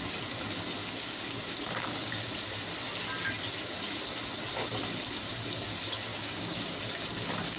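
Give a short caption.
Brinjal wedges, green turkey berries, tomato and green chilli sizzling steadily in hot oil in a kadai, with scattered small crackles and pops.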